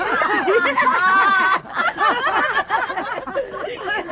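Women laughing together, a put-on, forced laugh meant to look carefree. About a second in, one high, wavering laugh stands out above the rest.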